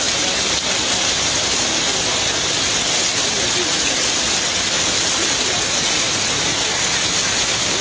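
Fast-flowing floodwater and rain making a steady, loud rushing noise.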